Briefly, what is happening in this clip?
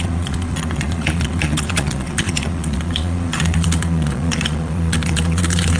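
Custom mechanical keyboard with lubed Cherry MX vintage black linear switches in Gateron housings, PBT Cherry-profile keycaps and a carbon fibre plate in a pine case dampened with shelf liner, typed on without a break: a dense, rapid run of key clacks with a few louder strikes.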